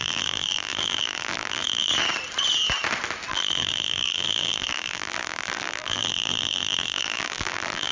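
Whistling fireworks going off on the ground, shooting off a series of shrill whistles, about eight in all, most under a second and one over a second long, mixed with sharp pops and crackling.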